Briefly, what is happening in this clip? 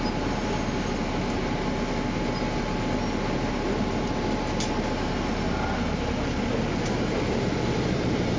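2009 NABI 416.15 transit bus with a Caterpillar C13 ACERT diesel engine and ZF Ecomat six-speed transmission running with a steady drone.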